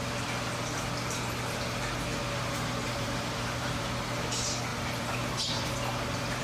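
A steady low mechanical hum over a faint even hiss, with two brief soft rustles about four and a half and five and a half seconds in.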